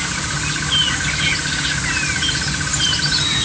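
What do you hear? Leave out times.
A busy chorus of small wild birds chirping, with many quick descending notes and a few longer held whistles, over a low steady hum.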